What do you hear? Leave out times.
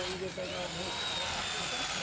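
Indistinct voices of several people over a steady mechanical whirr.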